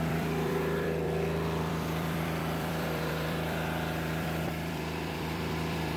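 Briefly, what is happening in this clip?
Wood-Mizer portable band sawmill running steadily, its engine driving the band blade through an English walnut log.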